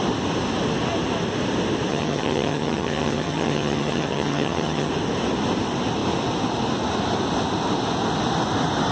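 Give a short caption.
Unchalli Falls, a large waterfall in heavy flow, heard as a loud, steady rush of falling water.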